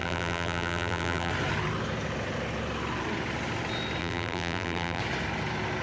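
Mahindra tractor's diesel engine running steadily under load as it pulls a trolley heavily loaded with logs; its note changes about two seconds in.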